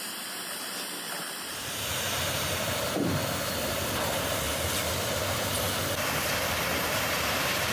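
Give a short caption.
Oxy-fuel gas cutting torch hissing steadily as its jet burns through thick steel plate, with a few short sharp pops.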